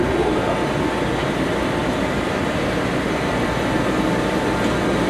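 Steady rumble and hiss of a train at a station platform, with a faint steady tone running through it.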